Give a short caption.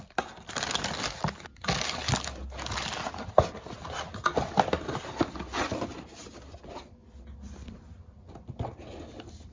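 Packaging being handled and unpacked: a plastic bag crinkling, paper and cardboard rustling and tearing, with scattered small knocks and clicks at an uneven pace.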